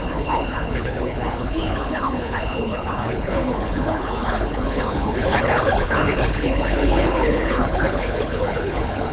tokyo, asakusa, stores, wind bells
a large scale of small stores leading to the asakusa temple - a t one store an ensemble of wind bells
international city scapes - social ambiences and topographic field recordings